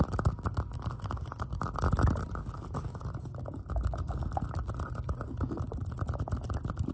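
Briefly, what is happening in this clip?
Rapid fingertip tapping and clicking on thin clear plastic cups held close to the microphone.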